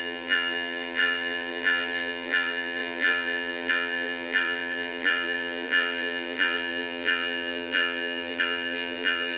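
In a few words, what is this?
model train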